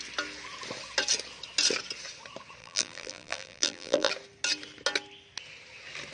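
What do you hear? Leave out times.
Chicken, lemongrass and chilli sizzling as they stir-fry in a large metal pot, with a metal utensil clanking and scraping against the pot many times.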